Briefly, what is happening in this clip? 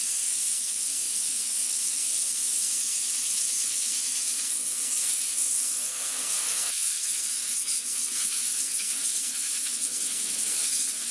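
Small brass twin-cylinder oscillating (wobbler) engine running on a pressurised feed, a loud steady hiss of gas escaping through its ports.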